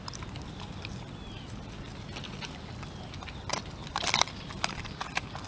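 Dog chewing a raw whole chicken: scattered crunches of bone and cartilage, coming thicker and louder about three to four seconds in.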